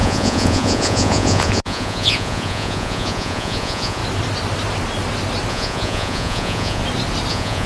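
An insect's rapid, evenly pulsed high buzz, cut off abruptly under two seconds in; after that, small birds chirp here and there, with one short falling call, over a steady faint high insect hiss.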